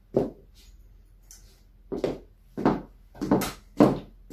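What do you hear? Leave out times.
Footsteps on a hard floor.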